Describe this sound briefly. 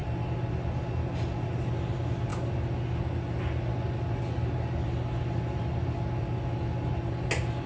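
A steady low mechanical hum, like a kitchen appliance running, fills the room, with faint scattered clicks of a spoon against a mixing bowl.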